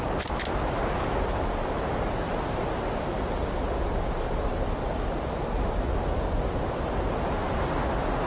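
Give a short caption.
Steady rush of wind over open mountain ground.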